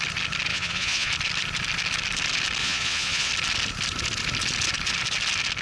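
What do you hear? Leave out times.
Cruiser motorcycle riding at a steady speed: a constant rush of wind over the microphone with the engine running underneath.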